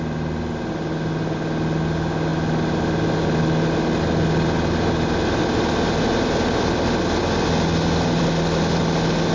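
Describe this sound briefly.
Grumman AA-5A Cheetah's four-cylinder Lycoming engine and propeller at takeoff power, heard from inside the cabin: a steady engine drone.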